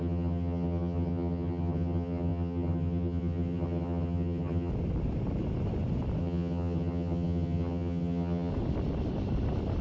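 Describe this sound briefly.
Wind rushing over the microphone mixed with a Honda Dio scooter's engine, cruising at a steady speed of about 40 km/h: a loud, steady low rumble.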